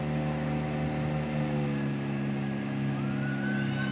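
Engine of a motorised river longboat running at a steady speed and pitch, with water rushing along the hull. A faint rising tone comes in near the end.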